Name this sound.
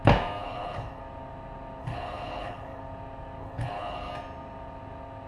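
Tesla coil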